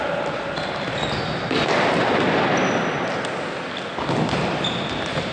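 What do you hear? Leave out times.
Futsal ball being kicked and bouncing on a wooden sports-hall floor, with sharp knocks echoing in the hall. Short high squeaks of indoor shoes on the parquet come through between them.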